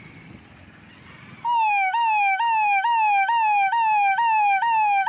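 Siren sound in a fast yelp pattern: a loud, clean tone starts suddenly about one and a half seconds in. It falls in pitch and snaps back up about two to three times a second, roughly ten times over, then cuts off abruptly at the end.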